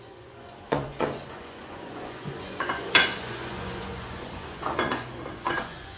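Bowls and chopsticks knocking and clinking on a table as tableware is handled. There are scattered sharp knocks, two close together about half a second in and the loudest about three seconds in.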